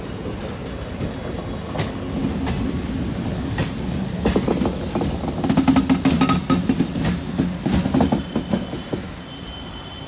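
Train wheels clattering over rail joints and points as rail vehicles roll past close by, with a DEMU diesel power car going by. The clacking thickens into a dense run in the middle, then eases off near the end.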